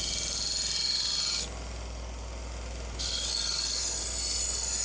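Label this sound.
belt grinder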